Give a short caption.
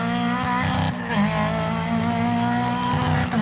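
Volkswagen Golf Mk1 rally car accelerating hard.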